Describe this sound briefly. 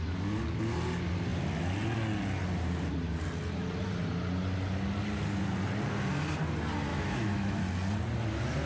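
Several autocross derby cars racing on a dirt track, their engines revving up and falling back over and over as they accelerate and lift around the turns. Loud and continuous.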